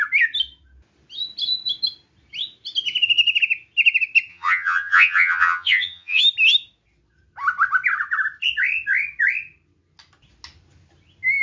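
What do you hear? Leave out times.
Caged white-rumped shama giving besetan.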